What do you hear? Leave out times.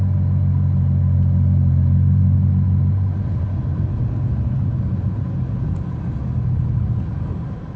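Car engine and road rumble heard from inside the cabin while driving.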